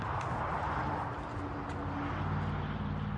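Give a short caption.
A motor running steadily with a low hum that shifts pitch slightly, with a few light clicks.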